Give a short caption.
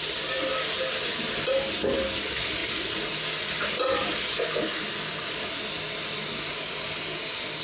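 Dishes clinking and knocking at a kitchen sink.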